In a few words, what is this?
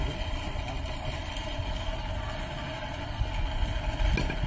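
sledgehammer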